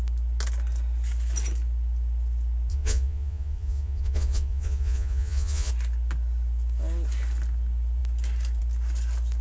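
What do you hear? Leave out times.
Clothespins clicking and clattering as they are worked loose from hot-glued deco mesh and dropped onto the table, with rustling of the mesh, over a steady low hum.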